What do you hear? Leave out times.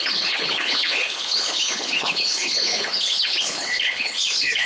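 Chorus of wild birds chirping and singing.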